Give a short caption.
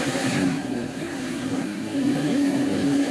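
Car engine being revved: quick blips of the throttle rising and falling.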